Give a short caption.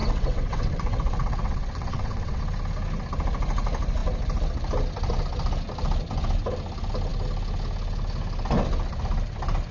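Eicher 485 tractor's three-cylinder air-cooled diesel engine running steadily while pulling a loaded trolley.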